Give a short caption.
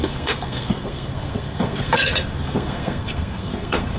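A spoon clinking against a plate and bowl during a meal, with crisp bites of a raw green vegetable.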